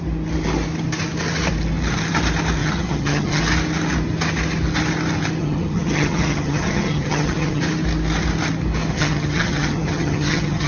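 Plastic snack-chip bags crinkling and rustling irregularly as they are handled and pulled from a cardboard case, over a steady low hum.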